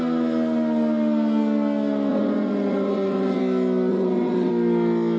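ACA Allertor 125 rotating outdoor warning siren sounding a loud, steady multi-note tone, its pitch slowly falling throughout.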